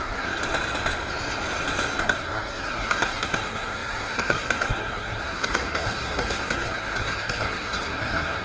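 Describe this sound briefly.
Freight train wagons rolling past on the track close by.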